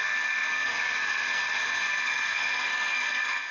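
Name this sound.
water pump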